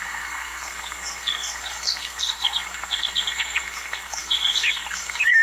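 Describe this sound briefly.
Small songbirds chirping and singing: scattered short chirps.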